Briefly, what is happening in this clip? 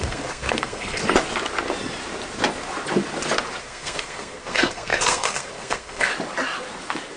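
Soft footsteps and small knocks in a quiet house, with faint whispering.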